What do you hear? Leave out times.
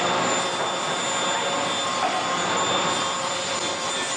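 SFG semi-automatic box gluer running: the steady noise of its motors, belts and rollers as cardboard blanks are fed through and folded, with a constant whine held over the rumble.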